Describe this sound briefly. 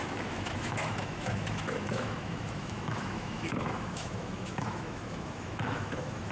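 A basketball bouncing on an outdoor asphalt court during a pickup game: irregular thuds of dribbles and passes, with players' voices now and then.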